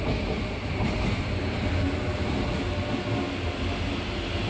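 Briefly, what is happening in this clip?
Rodalies electric commuter train pulling into an underground station.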